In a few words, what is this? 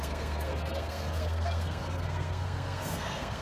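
vehicle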